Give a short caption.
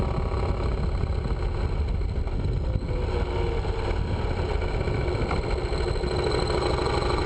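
Yamaha motorcycle engine running while riding, heard from a bike-mounted camera, its pitch drifting gently up and down as the rider works through the bends, over a steady low rumble of wind and road noise.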